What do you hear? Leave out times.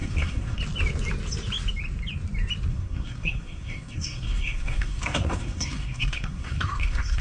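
A brood of 10-day-old broiler chicks peeping steadily: many short, high chirps overlapping, broken by a few sharp knocks.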